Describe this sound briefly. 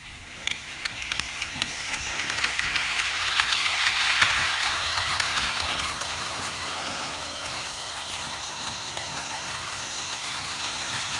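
Märklin BR 74 H0 model tank locomotive and its freight cars running on Märklin M-Track metal track.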